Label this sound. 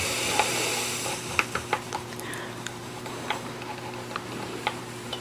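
steam iron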